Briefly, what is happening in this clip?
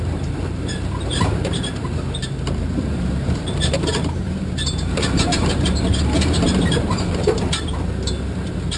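Solid-axle-swapped Chevy S10 Blazer's engine running steadily, heard through its hood, while the truck works up a rough dirt trail.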